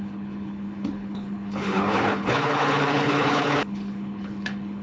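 Countertop blender running in one short burst of about two seconds, mixing banana cake batter with freshly added vegetable oil, picking up speed about halfway through before cutting off. A steady low hum sits underneath.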